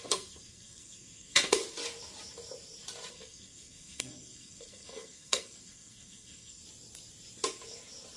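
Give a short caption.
Metal ladle clinking and scraping against an aluminium cooking pot as boiled chicken pieces are scooped out into a wok, in irregular sharp clinks, sometimes several close together. A steady high chirring of crickets runs underneath.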